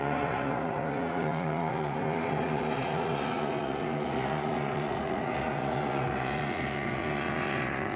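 Racing powerboat engines running at speed in a steady, loud drone.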